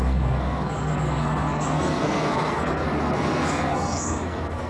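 Vehicle engine running steadily with a low, even hum. A few short bird chirps sound about two and four seconds in.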